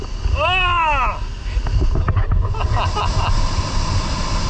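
A person gives one short whooping shout whose pitch rises and then falls, about half a second in. A few brief voice sounds follow around three seconds in, over a steady low rumble.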